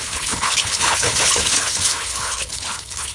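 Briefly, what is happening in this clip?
Two dogs playing tug-of-war with a leash on gravel.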